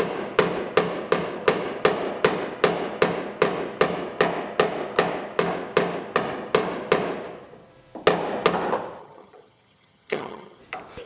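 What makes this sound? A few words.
hammer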